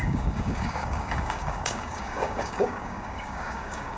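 Footsteps and low knocks, thickest in the first second, with one sharp click about two seconds in.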